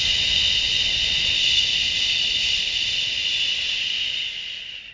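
A woman's long, steady "shhh" breathed out through the mouth: the liver healing sound of the Taoist Five Elements practice, used to purge anger and frustration. It fades away shortly before the end.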